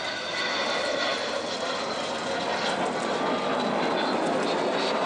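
Jet noise of the Avro Vulcan bomber's four Olympus turbojets on a fast flypast: a steady rush with a faint whine over it, growing louder toward the end.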